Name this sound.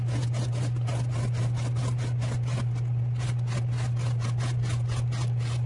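cardboard cutting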